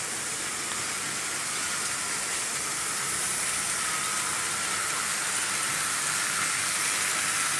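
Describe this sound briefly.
Several Märklin H0 model trains running at once on stamped-metal M-track.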